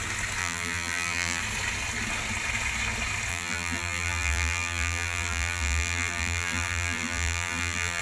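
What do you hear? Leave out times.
Steady, even rush of water, with a low hum beneath it.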